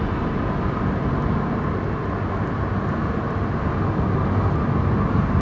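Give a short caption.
Car running along a road, heard from inside the cabin: a steady low rumble of engine and tyre noise.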